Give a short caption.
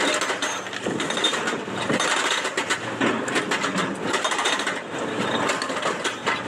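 Excavator-mounted hydraulic rock breaker hammering on quarry stone, a rapid, continuous pounding that keeps going without a break.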